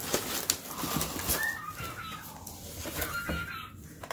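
A few short, high chirping calls from caged pets, over the rustling and clicking of a cardboard box being handled.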